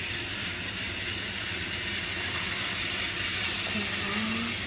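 Small battery-powered motors and gears of toy train engines running steadily along the track.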